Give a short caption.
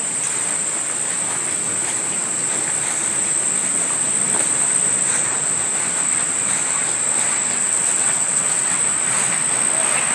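Steady, high-pitched chorus of insects.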